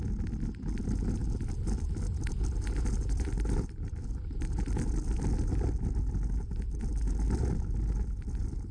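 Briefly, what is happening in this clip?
Wind rumbling on the microphone of a bike-mounted camera while riding, together with the bicycle's tyres rolling over a gravel trail.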